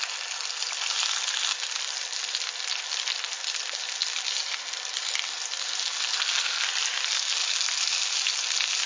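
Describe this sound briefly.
Eggs frying in hot oil in a small pan, sizzling loudly.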